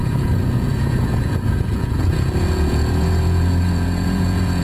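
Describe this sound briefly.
Polaris RZR 170 side-by-side's small single-cylinder four-stroke engine running under way on a dirt trail, heard from on board.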